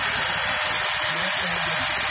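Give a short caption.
INGCO grinder with a diamond disc cutting into a stone block: a steady high motor whine over a gritty grinding noise.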